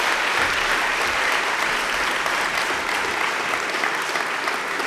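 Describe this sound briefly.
Audience applauding.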